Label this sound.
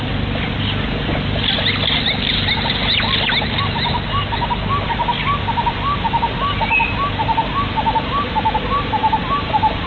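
bird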